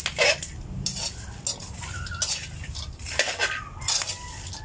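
Metal spoon stirring and scraping cacao beans around a wok, the dry beans rattling against the pan in irregular strokes. The beans are being dry-roasted and are almost black.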